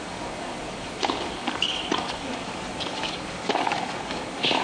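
Tennis rally: sharp pops of a racket striking the ball, a serve about a second in, the return and further shots, the loudest hit near the four-second mark and two quick ones near the end, over a quiet crowd hush.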